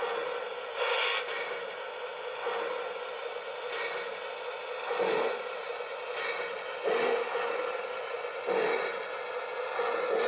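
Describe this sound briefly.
A Lionel LionChief Plus 4-6-2's onboard Rail Sounds RC speaker plays steam-locomotive sounds as the engine gets under way.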